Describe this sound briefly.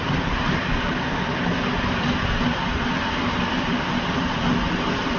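Miniature ride-on railway train running along its track, heard from on board: a steady running noise of the wheels on the rails that keeps up without a break.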